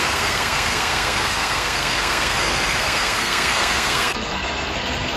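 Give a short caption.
Steady rushing noise with a low hum underneath.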